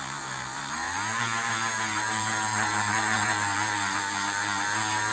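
Dremel rotary tool running with a wool felt buffing wheel pressed against a metal dish, a steady motor whine. It rises in pitch about half a second in, then holds steady.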